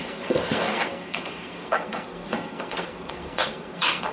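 A few faint, scattered clicks and taps from hands on a small CRT television and its front controls, two of them clearer near the end. The set itself stays silent: it does not power on.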